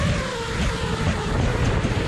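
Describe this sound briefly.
Brushless motors and props of a 5-inch FPV freestyle quadcopter (Hyperlite 2207.5 2550kv motors on Gemfan 5-inch props), heard from the on-board camera, whining with a pitch that rises and falls with the throttle.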